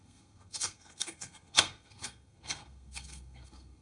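Plastic screen bezel of an Acer Predator laptop being pried off by hand: a series of sharp clicks as its clips pop loose, the loudest about one and a half seconds in, with quieter rubbing in between as it pulls away from its double-sided tape.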